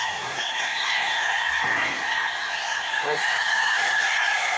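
A rooster crowing before dawn over a steady chorus of insects and small chirping calls.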